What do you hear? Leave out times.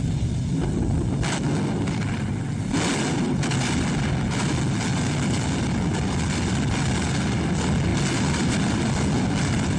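Propeller-driven heavy bombers' piston engines droning steadily overhead.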